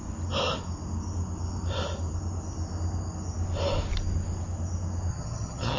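Crickets trilling steadily at night over a low, steady hum, with four soft swishing scuffs about a second and a half apart.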